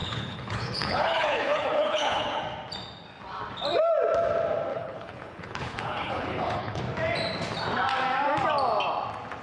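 Pickup basketball game on a gym floor: short, high sneaker squeaks over and over, the ball bouncing, and players calling out across the hall.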